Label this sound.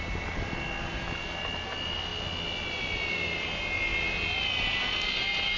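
RC airplane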